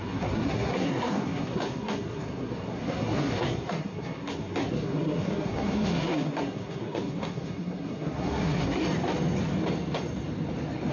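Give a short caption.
Passenger coaches of a Vietnam Railways express train rolling past at speed: a steady rumble, with the wheels clicking over the rail joints all the way through.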